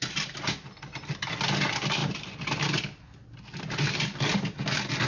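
Plastic toy trains clattering against one another as a hand rummages through a plastic storage bin full of them, with a short lull a little past halfway.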